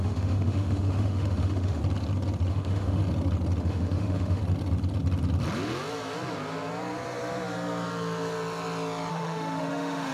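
A mud bog truck's engine idling with a heavy low rumble, then about five and a half seconds in it revs sharply up as the truck launches and holds at high revs, cutting off abruptly at the end.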